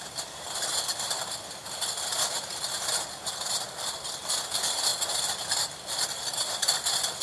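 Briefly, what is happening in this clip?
Bottle-cleaning machinery in a milk bottling plant running with a continuous dense clatter of many small irregular clicks over a steady mechanical noise.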